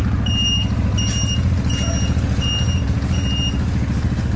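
300cc ATV engine idling steadily, with the turn-signal beeper giving short high beeps about every 0.7 s that stop about three and a half seconds in.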